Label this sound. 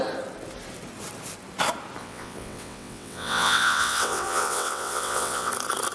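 water pouring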